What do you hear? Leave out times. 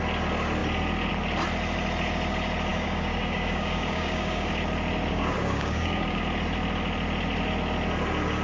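John Deere 1023E's three-cylinder diesel engine idling steadily while the backhoe's hydraulic control levers are worked.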